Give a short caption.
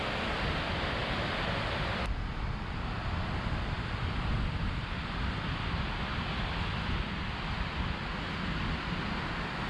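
Gulf surf breaking and washing up a sandy beach, with strong wind buffeting the microphone; the sound shifts abruptly a few times.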